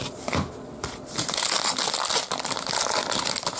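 Foil trading-card pack wrapper being torn open and crinkled by hand: a few light crackles, then dense, continuous crackling from about a second in.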